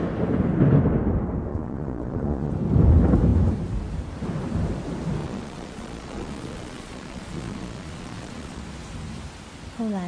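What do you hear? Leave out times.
Three faint clicks.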